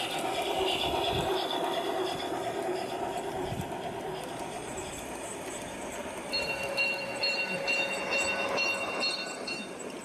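G-scale model steam locomotive hauling a freight train past on garden-railway track, its running gear and wheels rattling over the rails with a steady hum. From about six and a half seconds in, a regular high ticking comes in at about three a second for some three seconds.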